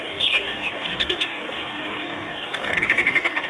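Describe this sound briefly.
High-pitched chirping and twittering animal calls in short bursts.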